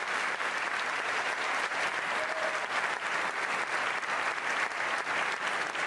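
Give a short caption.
Theatre audience applauding steadily after a ballet number.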